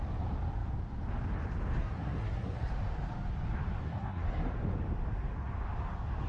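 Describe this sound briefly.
Wind buffeting the microphone over the sea below.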